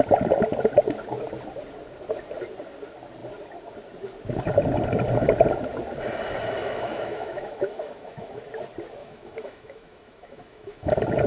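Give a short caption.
Scuba diver breathing through a regulator underwater: four loud gurgling bursts of exhaled bubbles, the first the longest, with fainter sound between them.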